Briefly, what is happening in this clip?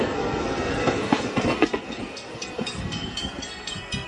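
Electric commuter train passing close over a level crossing.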